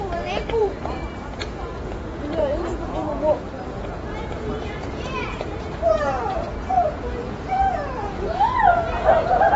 Children's adventure playground, Vltavanů, Praha, Czechia - Children's adventure playground
This playground has some rather high rope walkways leading to steep slides back to the ground, so sitting nearby the sounds of children exploring the possibilities regularly come from above your head. It was a cold and stormy day so not many were here, but they were obviously enjoying it. The right mix of excitement and scariness.
Praha, Česko, 9 April 2022, 13:56